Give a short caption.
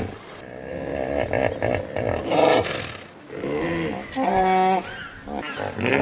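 Hippopotamus calls: a string of separate grunts and bellows, some gliding in pitch.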